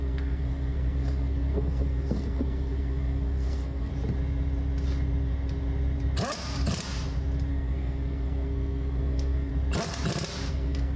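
Air impact wrench on its lowest setting running down the bolts of a trailer's oil bath hub cap in three short bursts, one at the start, one about six and a half seconds in and one near the end. A steady low mechanical hum runs underneath.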